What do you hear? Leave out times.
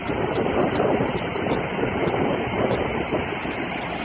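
Farm tractor's diesel engine working steadily under load as it hauls a boat trailer up out of the surf through wet sand, with waves washing and wind buffeting the microphone.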